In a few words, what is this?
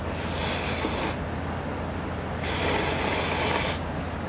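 slurping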